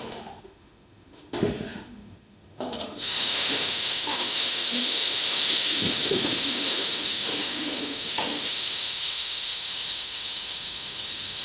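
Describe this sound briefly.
Red chili sambal paste going into hot oil in an aluminium wok: a few knocks.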